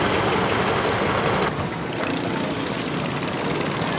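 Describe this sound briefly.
Small boat engines running with a rapid knocking chug.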